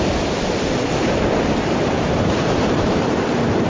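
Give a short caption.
Sea surf.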